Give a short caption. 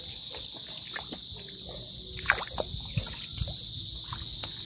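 A steady high insect chorus over many small scattered clicks and squelches of footsteps in wet mud and shallow tidal pools.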